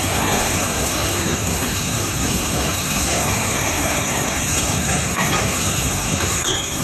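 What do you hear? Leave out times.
Robotic arc welding on square tube: the steady crackling hiss of the welding arc.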